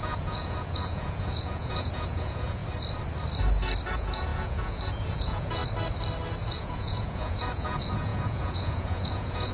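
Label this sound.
insect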